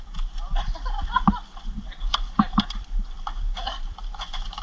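Scattered, irregular sharp clicks and snaps, typical of airsoft guns firing single shots and BBs striking, with faint voices in the distance.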